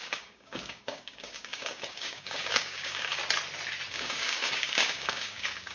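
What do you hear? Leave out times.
Cellophane wrap crinkling as it is torn and peeled off a perfume box: a few sharp crackles.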